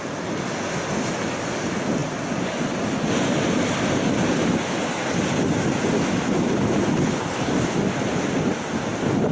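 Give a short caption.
Surf washing over shoreline rocks, mixed with wind buffeting the microphone.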